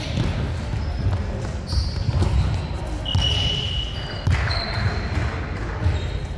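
A volleyball bounced twice on a hardwood court floor, two sharp thuds about a second apart, the first followed by a short high squeak. Faint voices and low hall rumble run underneath.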